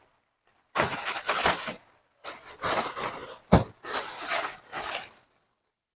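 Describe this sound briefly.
Thin plastic bags crinkling and rustling in stop-start bursts as leafy vegetables are slid in and out of them, with a couple of soft bumps.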